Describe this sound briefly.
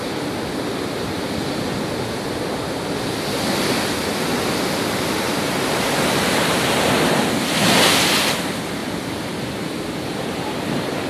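Cyclone-driven storm surf: heavy waves churning and breaking against a concrete pier in a continuous rush of water. Several waves surge louder.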